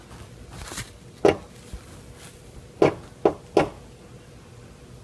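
An American robin's beak pecking the window glass in four sharp taps, spaced irregularly with the last two close together, and a soft rustle just before the first. It is territorial pecking in mating season.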